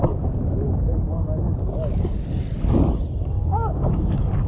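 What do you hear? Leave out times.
Wind and choppy seawater rushing against a handheld action camera.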